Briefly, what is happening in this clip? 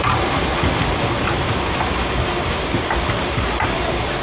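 Irregular small clicks and taps of a plastic DVR case and small parts being handled on a workbench, some coming in quick clusters.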